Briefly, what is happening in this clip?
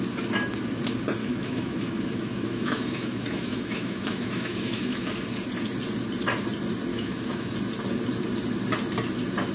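Oil sizzling steadily in frying pans as a Korean green-onion pancake with squid fries, with a few light clicks of a spatula.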